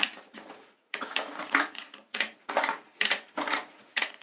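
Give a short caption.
Hard plastic parts of a stacking shelf rack clicking and knocking as the posts are handled and pushed into the corners of the shelf trays, an uneven clatter of small impacts.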